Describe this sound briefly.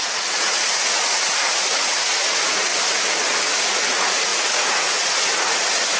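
Pressure washer jet blasting water onto paving slabs, a loud, steady hiss and spatter as it strips the dirt off the patio.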